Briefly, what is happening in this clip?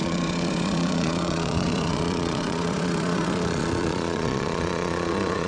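Portable generator running steadily on a moored narrowboat, a constant droning engine note. It is the kind of noisy generator that disturbs nearby boaters and houses.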